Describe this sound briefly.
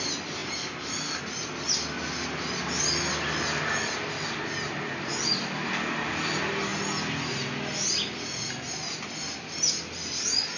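Small birds chirping, many short high calls scattered throughout, over a steady low background hum.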